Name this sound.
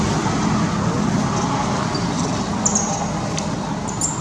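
vehicle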